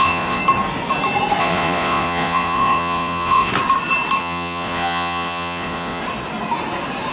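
Bells on goats' collars clanking and ringing over and over as the goats jostle at a hay rack, with a few sharp knocks, the strongest a little over three seconds in.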